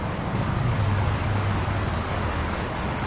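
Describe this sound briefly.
Steady road traffic on a city street: cars passing, with a low engine rumble and tyre noise.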